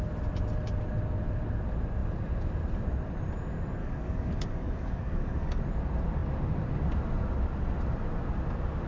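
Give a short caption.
Volvo FH truck heard from inside the cab while cruising at steady speed: a constant low engine drone mixed with tyre and road noise, with a few faint clicks here and there.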